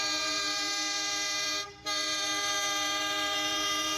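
A train horn sounding a chord of several steady notes: one blast of about two seconds, a brief break, then a second blast that runs on.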